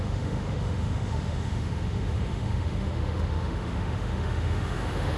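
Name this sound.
engine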